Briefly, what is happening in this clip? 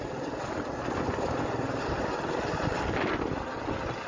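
Helicopter flying overhead, its rotor and engine noise steady.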